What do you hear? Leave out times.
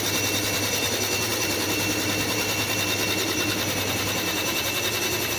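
Bridgeport-style vertical milling machine running steadily, its cutter taking a light skim cut of about 7 thou across the deck of an aluminum LS cylinder head. It is a steady hum with a thin high whine over it.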